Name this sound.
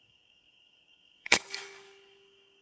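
air rifle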